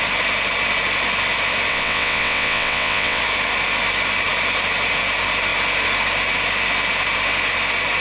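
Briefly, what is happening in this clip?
Heat gun running steadily on a polyethylene kayak hull and a plastic welding rod, heating them for plastic welding: an even rushing hiss of hot air with a thin, steady high whine.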